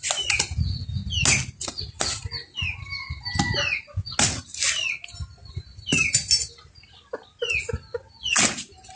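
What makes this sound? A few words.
chicken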